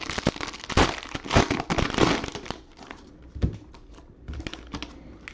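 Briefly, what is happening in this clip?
Cellophane wrappers of trading-card cello packs being crinkled and torn open by gloved hands.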